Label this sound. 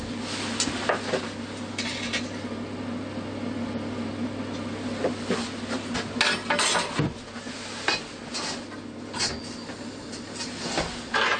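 welder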